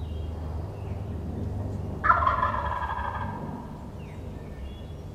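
A wild turkey gobbler gobbles once, about one and a half seconds in: a sudden rattling call that trails off over a second or so.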